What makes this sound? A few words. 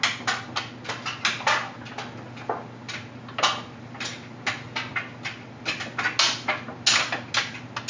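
clothes dryer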